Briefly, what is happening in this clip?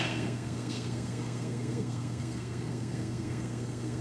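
Steady hum of aquarium pump equipment with faint water hiss.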